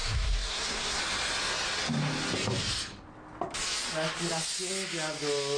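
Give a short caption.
Steam hissing from a hat-making steamer as felt is held in the jet to soften it for shaping.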